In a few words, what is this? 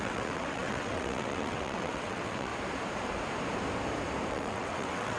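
lake waves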